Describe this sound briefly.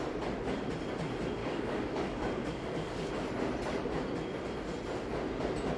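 An R62 subway train pulls into an underground station, its wheels rumbling loudly on the rails.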